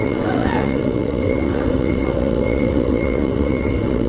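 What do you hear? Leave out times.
Steady low room noise picked up by a live-stream camera's microphone.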